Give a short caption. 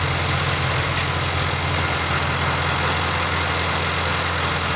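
Engine of a barge-mounted excavator pile-driving rig idling, a steady low hum with no hammer blows.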